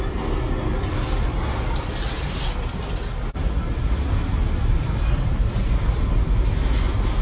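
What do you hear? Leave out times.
Double-stack intermodal container train rolling past close by: a steady, loud rumble of steel wheels on the rails, with faint clatter from the well cars.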